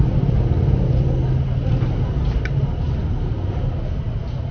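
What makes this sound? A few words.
motorcycle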